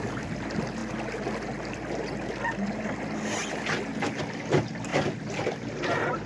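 Small electric boat under way: water rushing and lapping along the hull, with a low steady hum from the 40-lb-thrust Minn Kota trolling motor at 75% power. A couple of sharp knocks come in the second half.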